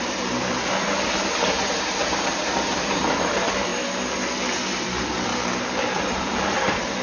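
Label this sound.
vacuum cleaner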